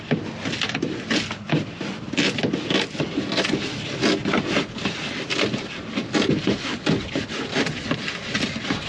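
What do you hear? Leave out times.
Plastic water shield being peeled off the inner door of a 2009 Chevrolet Silverado, crinkling and crackling as it pulls away from the black sticky sealant strip.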